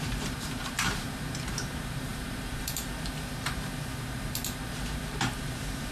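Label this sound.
keyboard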